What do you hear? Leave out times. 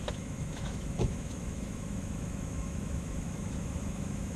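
Steady low hum of a Mr. Heater Big Buddy portable propane heater burning on low.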